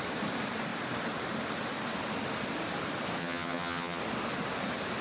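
Steady rush of a small waterfall cascading down a smooth rock chute into a pool.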